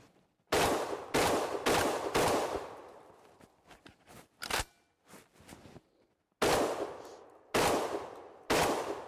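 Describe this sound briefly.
SRM 1216 semi-automatic 12-gauge shotgun fired in quick strings.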